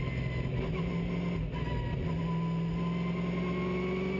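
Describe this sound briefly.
Race car engine heard inside the cockpit, loud and steady, its pitch sinking and climbing as the car slows for corners and accelerates away.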